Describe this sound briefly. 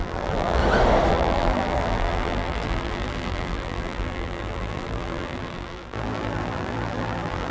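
KiHa 20 diesel railcars' DMH17-series diesel engines idling with a steady hum.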